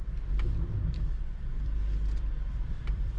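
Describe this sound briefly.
Car driving slowly on a rough rural road: a steady low rumble of engine and tyres, with scattered clicks and knocks throughout.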